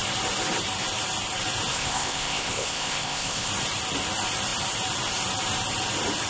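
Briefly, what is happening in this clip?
Steady, continuous hiss of escaping steam.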